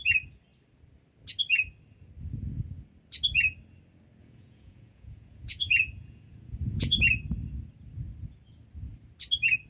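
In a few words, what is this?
bulbul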